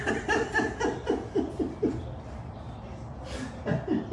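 A person laughing in a run of short "ha" bursts, each falling in pitch, about four a second for roughly two seconds, then a few more bursts near the end.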